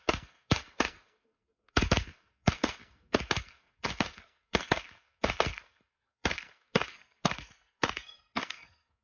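A 9mm Inter Ordnance M215 carbine fitted with a compensator fires about twenty rapid shots, mostly as quick pairs with short pauses between them. Each report has a brief echoing tail.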